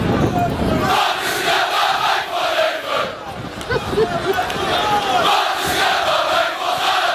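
A huge crowd of football supporters cheering and chanting together in two long surges, with a brief dip about three and a half seconds in.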